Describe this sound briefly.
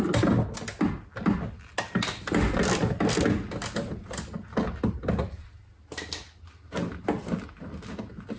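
Gloved hands and tools working inside a car's bare metal door shell to free the door handle.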